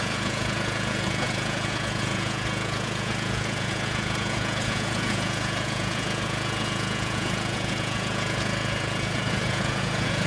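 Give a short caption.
Engine of an Agria walk-behind motor hoe (rotary tiller) running steadily as its tines churn through rain-soaked, heavy soil.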